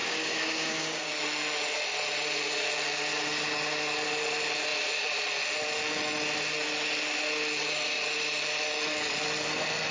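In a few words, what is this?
immersion blender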